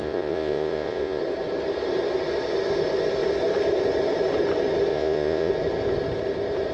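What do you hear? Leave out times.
A vehicle driving slowly over gravel, heard as a steady, even rumble of engine, tyres and air from a camera mounted outside the car.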